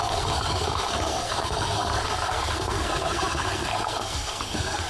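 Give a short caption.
Tap water running steadily into a stainless steel sink, splashing irregularly over a freshly gutted chicken being rinsed.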